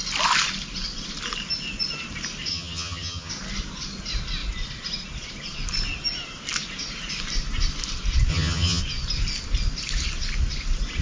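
Small birds singing in the reeds with quick, repeated high chirping notes, over low wind rumble on the microphone that grows stronger in the second half. There are two brief rustles near the start.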